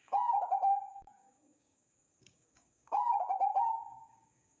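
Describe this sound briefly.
Zebra dove (perkutut) singing.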